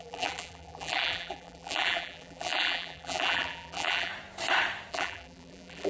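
Kitchen knife slicing a carrot on a wooden cutting board, each cut ending in a knock on the board. About eight cuts at a slow, even pace, roughly one every 0.7 seconds.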